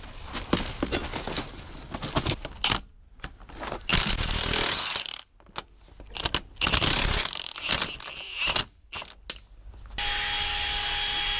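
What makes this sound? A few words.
cutting torch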